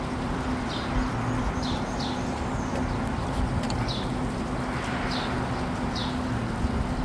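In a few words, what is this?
bird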